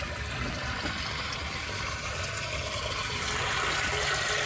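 Water from a hose pouring into a large metal cooking pot (degh), a steady splashing stream that grows louder toward the end.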